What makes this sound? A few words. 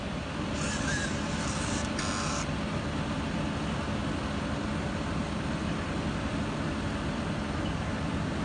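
fire truck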